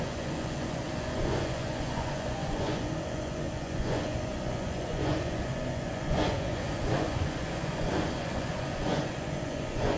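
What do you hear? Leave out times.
Steam-hauled train behind West Country class locomotive 34092 Wells on the move: a steady hiss and rumble with a constant thin whine, broken by irregular knocks and clanks.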